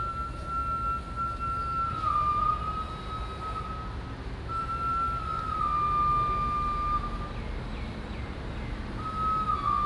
Yilan Station, Yilan City - In the square
In the square, in front of the station, Very hot weather, Traffic Sound